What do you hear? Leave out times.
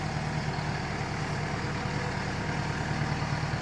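LS 4047 compact tractor's 47-horsepower diesel engine running steadily as the loader/backhoe tractor drives along.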